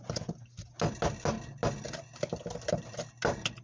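Wooden spoon stirring thick cookie dough in a glass mixing bowl, working in cream cheese: a run of uneven knocks and clicks against the glass, most from about a second in.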